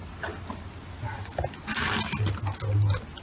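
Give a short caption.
Handling and movement noise among debris.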